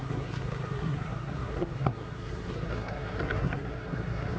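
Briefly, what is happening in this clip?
Small motor scooter engine running at low riding speed, its hum rising and falling in pitch as the throttle changes, with occasional short clicks and knocks.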